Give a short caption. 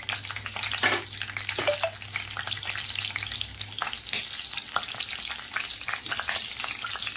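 Whole spices (cardamom, cinnamon, bay leaves, cloves, star anise) sizzling in hot oil in a nonstick kadhai, a steady sizzle full of fine crackles.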